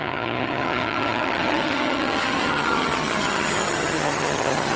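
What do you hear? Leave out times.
Boeing 737 jet airliner on final approach with gear down, its engines at low approach power.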